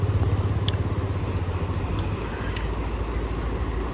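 An engine running steadily with a low, even throb that eases a little about two and a half seconds in.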